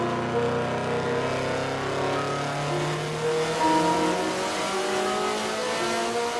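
Subaru Impreza WRX STI's turbocharged flat-four engine making a pull on a chassis dyno, its revs climbing steadily under load.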